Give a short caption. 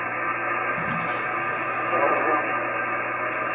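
Icom IC-9700 receiving a linear satellite's 2-metre downlink in upper sideband.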